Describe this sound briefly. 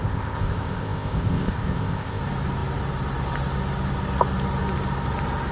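Parked coach bus's engine idling steadily.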